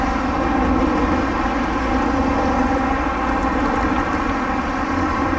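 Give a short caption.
Street traffic noise with a streetcar on the line.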